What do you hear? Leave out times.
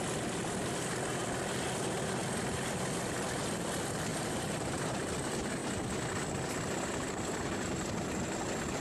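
Class 37 and Class 31 diesel locomotives hauling a train at speed, heard close up from a window behind them: a steady engine drone with a high whine over it, rushing air, and wheels clicking over the rail joints.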